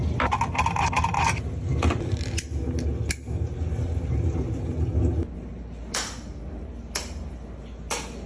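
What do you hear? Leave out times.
Handling sounds of household objects.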